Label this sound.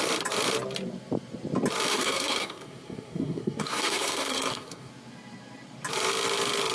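sewing machine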